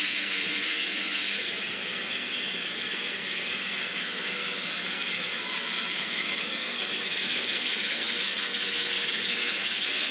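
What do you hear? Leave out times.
N-scale model train running on layout track: a steady high rattle and clicking of small wheels on the rails, with a faint whine from the locomotive motors.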